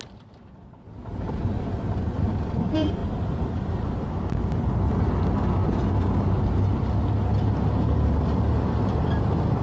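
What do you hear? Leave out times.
Steady low rumble of a car on the move.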